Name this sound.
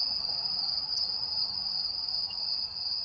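cricket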